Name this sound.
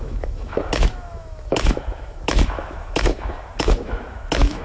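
pistol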